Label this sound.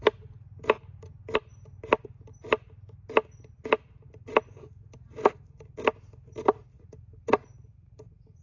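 chopping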